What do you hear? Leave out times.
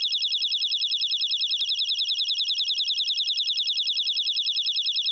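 Spider Wrap anti-theft security tag alarm sounding: a very loud, shrill high-pitched tone that pulses rapidly and evenly without a break.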